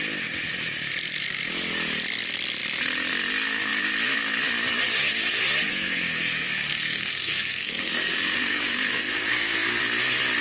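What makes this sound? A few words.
dirt bike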